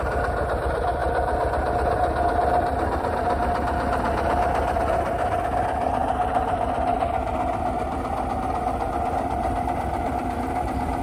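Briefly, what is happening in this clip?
Kubota RT140 walking tractor's single-cylinder diesel engine running steadily while the tractor pulls a plough through dry soil.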